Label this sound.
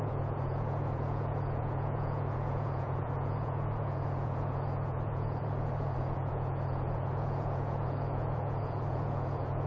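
hum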